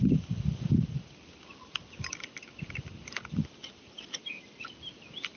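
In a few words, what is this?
handling noise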